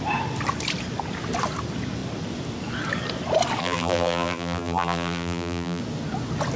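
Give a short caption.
Canoe paddle strokes: the paddle dipping and splashing in the water.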